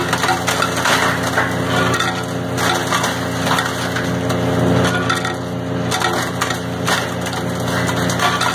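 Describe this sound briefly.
Chunks of rotted quartz ore dropped by hand into the hopper of a running Mount Baker hammer mill, making irregular sharp knocks as they are crushed, over the steady running hum of the machinery.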